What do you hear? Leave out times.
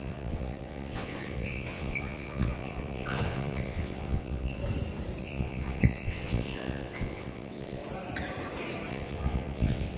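Busy indoor badminton hall: frequent short, sharp knocks from rackets hitting shuttlecocks and from players' footwork on the courts of several games, with people's voices in the background.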